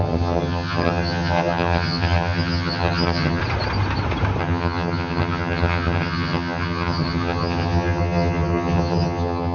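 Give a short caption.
Komatsu crawler bulldozer's diesel engine running steadily while it pushes soil, its steel tracks clanking and squeaking throughout.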